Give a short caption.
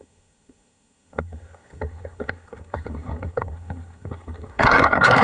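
Airsoft rifle firing on full auto, heard through the camera mounted on its barrel: a short burst of rapid mechanical rattling with a motor whine.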